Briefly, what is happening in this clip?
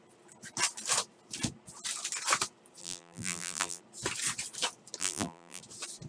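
Foil-wrapped 2016 Donruss Optic trading-card packs and their cardboard box being handled, packs crinkling and rustling in quick irregular bursts as they are pulled out and stacked.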